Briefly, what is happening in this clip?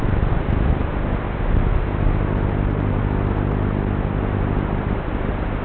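Walkera F210 racing quadcopter in flight: its motors drone steadily under a loud rushing hiss.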